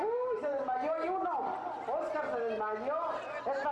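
A man's voice talking continuously and loudly.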